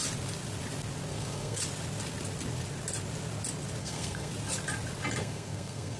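Urad dal vadas deep-frying in hot oil while a wire spider skimmer lifts them out: scattered short crackles and clicks over a steady low hum, the sharpest right at the start.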